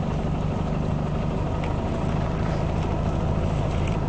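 An engine idling steadily, a low even hum with no change in speed.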